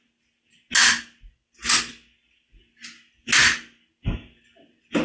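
Long-nosed utility lighter's trigger being clicked: three sharp snaps of the spark igniter about a second apart, then two softer clicks. A flame is lit at the tip by the third click.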